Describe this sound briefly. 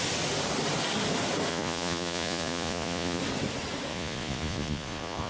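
Wind blowing across the camera microphone.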